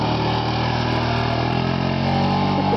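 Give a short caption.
ATV engine running steadily at low speed, its pitch holding even.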